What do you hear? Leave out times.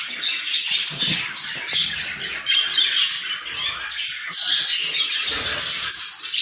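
A room full of budgerigars chattering: many overlapping chirps and warbles at once.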